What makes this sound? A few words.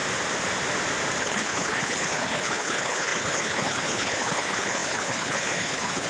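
floodwater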